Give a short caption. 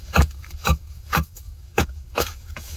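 Wood being chopped into kindling.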